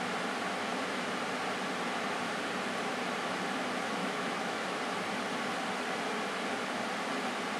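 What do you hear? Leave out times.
Hobart HBA2G double rack gas oven running a bake cycle.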